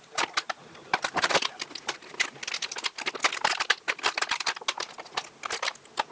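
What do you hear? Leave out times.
Clear plastic toy packaging crinkling and crackling as hands work it open and undo its wire twist ties, in quick irregular clicks.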